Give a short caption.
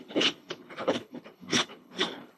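Brass bar stock being slid back into a wooden storage rack: irregular scraping of metal on wood and on other bars, with frequent knocks and clinks.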